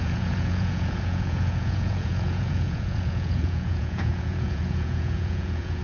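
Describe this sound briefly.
Farm tractor's diesel engine running steadily under heavy load, pulling a loaded trolley through a soft, muddy paddy field where the rig is bogging down.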